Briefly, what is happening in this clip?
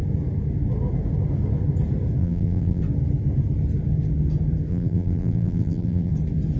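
Lastochka (Siemens Desiro RUS) electric train heard from inside the carriage while running: a steady low rumble from the running gear on the rails, with a few faint clicks.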